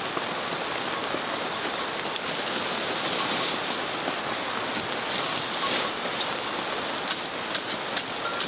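Steady rain hissing on leaves and ground. Near the end a quick series of sharp clicks comes as a knife cuts at a harvested ginger clump.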